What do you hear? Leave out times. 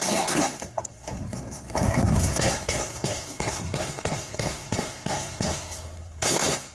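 Strings of gunshots in a practical shooting stage.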